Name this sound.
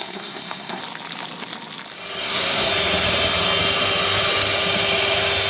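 whisk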